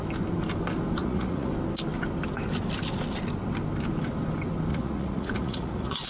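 Thick tortilla chips being bitten and chewed close to the microphone: a run of sharp crunches and crackles, the loudest about one and a half seconds in and another burst near the end.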